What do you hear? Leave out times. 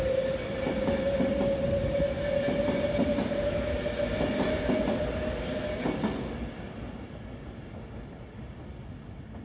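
A train running through the station with wheels clicking over the rails.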